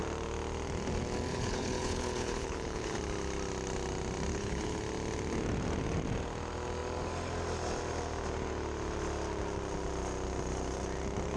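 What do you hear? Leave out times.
Predator single-cylinder four-stroke engine on a go-kart, heard onboard while driving, its pitch rising and falling again and again as the kart speeds up and slows for the turns.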